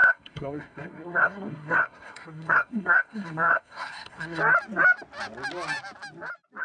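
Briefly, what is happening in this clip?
Geese honking.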